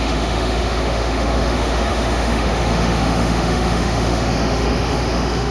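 Mahindra Novo 75 hp tractor's diesel engine running steadily while hitched to a 36-disc harrow.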